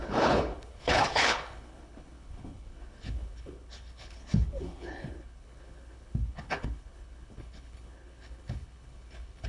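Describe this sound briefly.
Steel trowel scraping and spreading wet mortar over a wooden subfloor, laying the mortar bed for a drop-in tub, in irregular strokes with a few louder scrapes.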